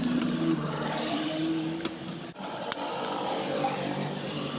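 A motor vehicle engine running steadily, with a few short sharp clicks over it.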